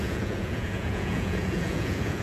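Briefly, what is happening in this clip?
Freight cars loaded with trash containers rolling past at close range: a steady, loud rumble with the clatter of steel wheels on the rails.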